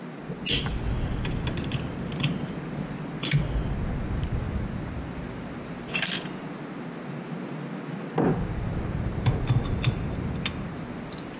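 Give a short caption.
Small metal clicks and knocks as a Harley-Davidson CV carburetor body and pliers are handled and worked on, over a low rumble of handling.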